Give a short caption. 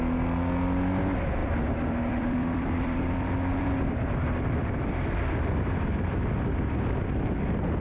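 BMW R 1250 GS Adventure's boxer twin idling.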